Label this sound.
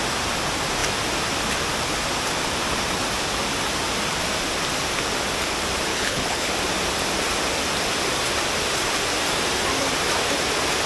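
river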